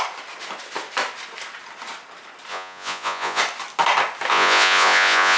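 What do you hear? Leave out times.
Flour poured from a paper bag into a stainless steel pot.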